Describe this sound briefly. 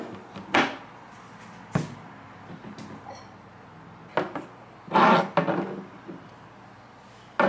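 Food containers (a plastic chia seed jar, a yogurt tub, a coconut milk carton and a glass jar) being taken from a refrigerator and set down on a kitchen counter: a string of separate clunks and knocks.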